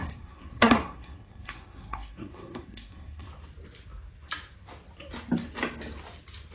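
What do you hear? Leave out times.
Two people eating mixed bibimbap at close range: chewing, with scattered short clicks and wet mouth smacks.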